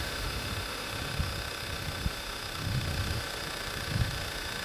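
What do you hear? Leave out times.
Audi A5 Sportback's turbocharged TFSI petrol engine idling steadily, heard close up in the open engine bay, with a steady mechanical whir.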